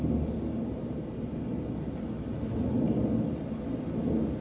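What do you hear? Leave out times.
A deep rumble in the dance's recorded soundtrack.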